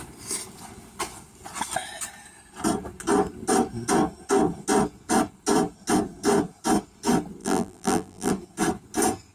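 Rapid back-and-forth hand strokes of an abrasive tool on steel, about three a second, deburring the sawn-off end of a double-barrel 12-gauge shotgun's barrels to take off the sharp edges. A few faint scrapes come first; the steady stroking starts about three seconds in and stops just before the end.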